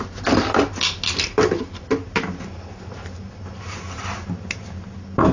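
Kitchen handling noises as cling film is pulled from its roll over a metal baking tray: light clicks and rustles, then one sharp knock about five seconds in as the roll meets the tray.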